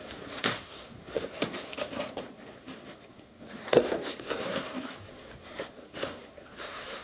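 Paper sheet rustling and crinkling as it is folded in the hands, then a cardboard box being picked up and set down on a cloth-covered table, with light knocks and a short scrape. The handling of the box about three and a half seconds in is the loudest sound.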